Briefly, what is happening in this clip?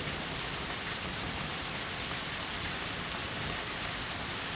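Steady rain falling on the house, deck and water.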